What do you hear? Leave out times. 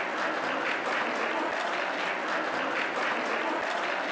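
Audience applauding steadily, welcoming a performer who has just been announced to the stage.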